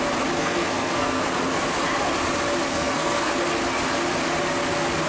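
Santiago Metro Line 2 rubber-tyred train running through a tunnel, heard from inside the car: a steady, loud rumble and hiss with a few faint humming tones from the running gear.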